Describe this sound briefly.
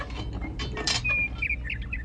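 Small metal parts clicking and tapping as fingers fit a screw into a miniature model tractor.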